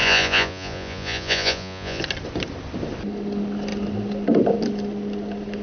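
A burst of rattling clicks, then an electric trolling motor starts a steady hum about three seconds in, with a single knock a second later.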